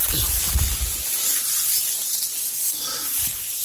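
Twigs and wet leaves brushing and scraping against a rain jacket and clip-on microphone while pushing through dense undergrowth. A short wordless vocal sound and a knock on the mic come in the first second. After that there is a quieter steady hiss of light rain with faint rustling.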